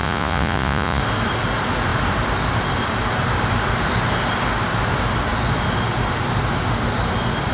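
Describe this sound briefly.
Steady rushing, wind-like noise with a low rumble underneath, holding level without breaks.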